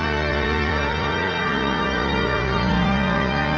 Organ concert Marienkirche - 1/7 Organ concert Marienkirche
01 Dietrich Buxtehude_ Toccata in F-Dur
Berlin, Germany